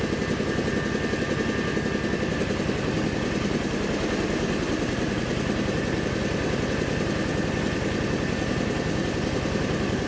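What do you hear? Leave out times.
Engine-driven mobile rice mill (selep padi) running steadily.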